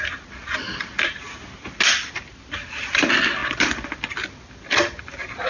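Flattened cardboard box being bent and folded by hand, its flaps creasing and scraping: a series of short, sharp scrapes and snaps, the loudest about one and a half seconds in.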